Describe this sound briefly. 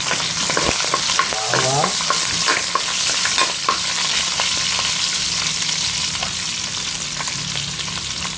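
Chopped garlic frying in hot oil in a metal wok, a steady sizzle.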